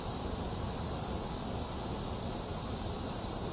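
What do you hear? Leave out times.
Steady white noise, an even hiss that does not change in level or character, of the kind played to soothe a crying baby to sleep.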